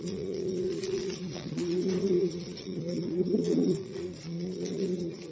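Jiennense pouter pigeons cooing: deep, rolling coos in repeated phrases about once a second, with some phrases overlapping. These are the bow-coos of a male displaying to another bird.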